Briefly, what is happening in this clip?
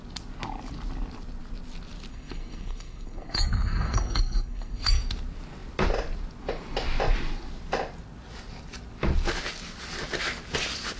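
Steel hammers, pins and hammer cage of an Ingersoll-Rand 2850MAX-6 air impact wrench being handled and fitted together: scattered light metallic clinks and knocks at irregular intervals as the greased hammers sit in the cage and the pins are pushed through.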